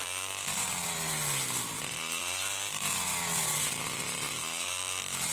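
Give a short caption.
49cc side-mounted brush cutter engine running and cutting tall dry grass.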